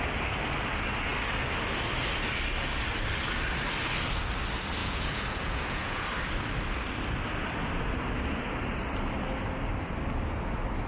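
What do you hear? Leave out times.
City street ambience dominated by steady road traffic noise, with a few swells as vehicles pass.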